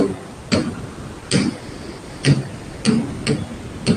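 Six faint, irregularly spaced taps of a hand on the screen of an interactive display board.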